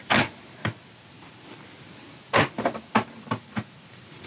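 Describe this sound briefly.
Wooden-handled chisels being set one at a time into a clear acrylic wall rack: scattered short knocks and clicks against the rack, coming in several small clusters with quiet gaps between.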